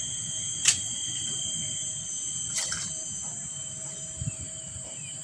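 Steady high-pitched insect drone over a low rumble, with two sharp clicks about a half and two and a half seconds in.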